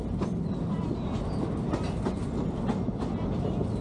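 Narrow-gauge park train's open passenger car rolling along the track: a steady rumble with irregular clickety-clack clicks of the wheels over the rails.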